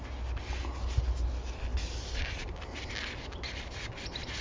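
Engine oil dipstick being wiped clean with a cloth: faint rubbing strokes, coming thicker from about halfway through.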